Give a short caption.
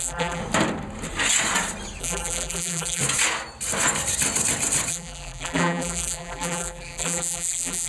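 Wire brush scrubbing a wet cast iron barbecue burner: steady scraping strokes with brief pauses. It is scrubbing off rust loosened by a soak in molasses and water.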